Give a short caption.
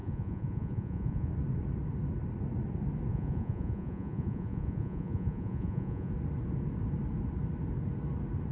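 Steady cabin noise of a Boeing 737-800 airliner in flight on descent: a deep, even rumble of engines and airflow with a faint steady hum above it.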